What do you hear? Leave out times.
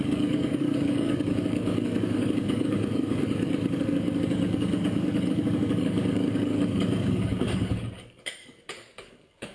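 Honda MT250's two-stroke single-cylinder engine running steadily at low speed.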